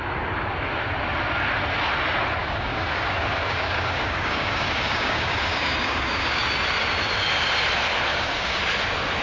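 Aer Lingus Airbus A330-300's twin turbofan engines running loud and steady as the airliner rolls along the runway, with a faint high whine that slides down in pitch in the second half.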